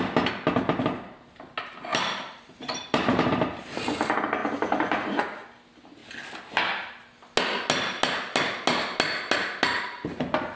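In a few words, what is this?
hammer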